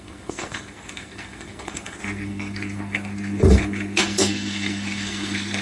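Model railway steam tank locomotive with its power on, a steady electrical hum that starts about two seconds in, over faint ticking. A sharp click comes about three and a half seconds in, and two lighter clicks follow half a second later.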